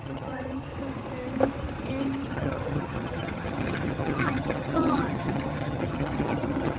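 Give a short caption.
Steady running noise of a golf cart on the move.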